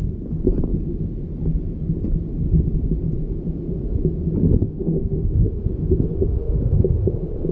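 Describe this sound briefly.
Wind buffeting a body-worn camera's microphone: a loud, gusting low rumble, broken by occasional knocks of footsteps on the stone steps.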